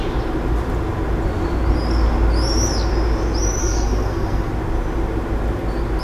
park window - saturday, siren, swifts
Maribor, Slovenia, 7 June 2014, 12:00